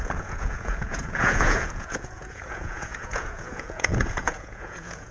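A paintball player sprinting across dirt: running footsteps and the rattle of gear, with wind buffeting the microphone. A few sharp knocks come about four seconds in as he reaches cover.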